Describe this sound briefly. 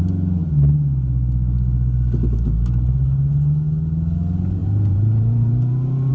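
Turbocharged Honda K20 inline-four of an Acura RSX heard from inside the cabin while accelerating.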